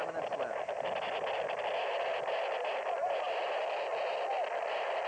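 Steady babble of many voices from spectators and players, with an occasional shout standing out.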